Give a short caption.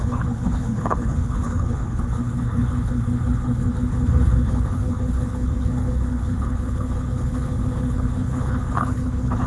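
A 1952 Morris Minor driving along, heard from inside the car: a steady low engine drone with road noise.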